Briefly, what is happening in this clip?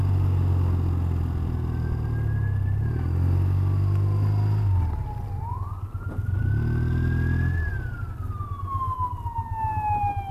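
A 1993 BMW R100R's air-cooled boxer twin running under way.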